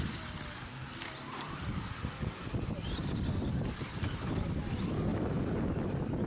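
Radio-controlled short course trucks racing on a dirt track, their motors whining up and down in pitch as they accelerate and brake, over a steady low rumble.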